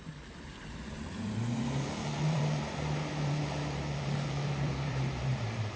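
A vehicle engine pulling through floodwater, with water rushing and splashing around it. The engine note climbs from about a second in, holds steady, then drops away just before the end.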